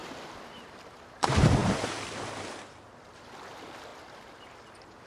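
A sudden loud splash of a body plunging into the sea about one and a half seconds in, fading over a second or so, over gentle waves washing on the shore.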